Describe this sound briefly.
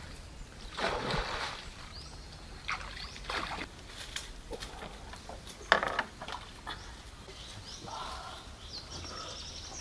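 Outdoor river-bank sounds: water splashing around a bamboo punting pole and raft, birds chirping, and dry grass rustling as a hand works through a nest. Several sudden noises stand out.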